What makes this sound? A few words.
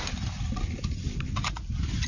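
bait feeder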